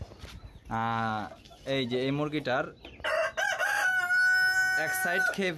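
Chickens calling, with a rooster crowing once: a long crow starting about halfway in and ending on a steady held note, after a few shorter calls.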